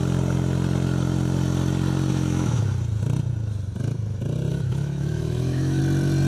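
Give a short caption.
ATV engine running at steady revs.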